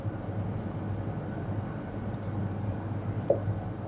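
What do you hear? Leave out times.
Chef's knife slicing a tomato on a plastic cutting board.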